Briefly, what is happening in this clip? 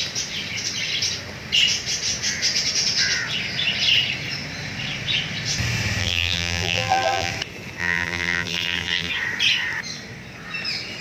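Wild birds chirping and calling: many short, high chirps, some in quick runs, scattered through the whole stretch over a faint low background hiss.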